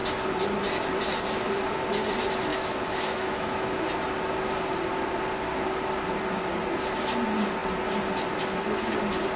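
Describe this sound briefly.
Marker pen writing on a paper poster: clusters of short pen strokes as letters are written.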